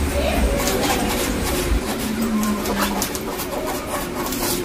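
Near-quiet kitchen room tone: a faint steady hiss with a few soft, scattered ticks.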